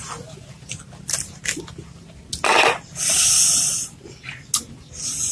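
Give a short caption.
Small knife cutting crisp pieces off an unripe gajah mango, with clicks and crunches and mouth sounds of chewing.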